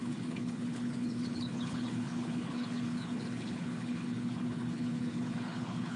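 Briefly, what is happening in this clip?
John Deere S550 combine harvesters running steadily while harvesting wheat.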